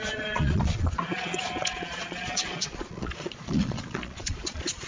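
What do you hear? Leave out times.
A goat kid sucking and slurping at a bottle teat, with wet clicks throughout.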